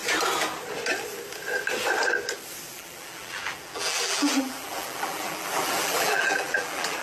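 Rustling and rubbing of bedding and blankets as someone moves in bed, in uneven scraping swells.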